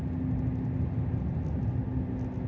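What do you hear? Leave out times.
Heavy truck's diesel engine and tyre noise heard from inside the cab while driving: a steady low drone.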